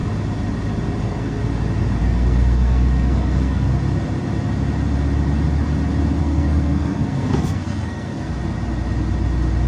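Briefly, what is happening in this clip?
Engine and road rumble heard from inside a moving bus, a deep drone that swells and eases as it drives, with a faint steady high whine and a few sharp knocks or rattles.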